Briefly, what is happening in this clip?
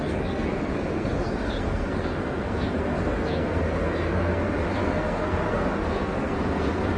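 Small-town summer ambience: a steady low rumble of distant traffic.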